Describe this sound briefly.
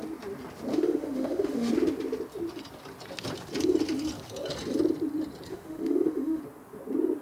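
Racing pigeon cocks cooing, one call after another in a low repeated coo.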